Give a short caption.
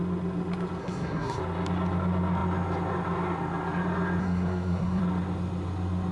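Plate compactor's engine running in a steady, unbroken drone as it tamps fresh asphalt.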